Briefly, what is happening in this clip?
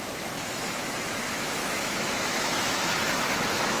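Floodwater rushing in a swollen river.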